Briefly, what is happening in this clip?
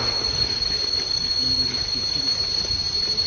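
A chorus of insects chirring steadily, with one constant high-pitched tone over a high hiss.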